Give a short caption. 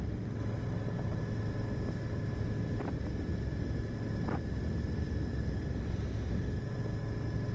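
Royal Enfield Continental GT 650's parallel-twin engine running at a steady cruise with wind rush.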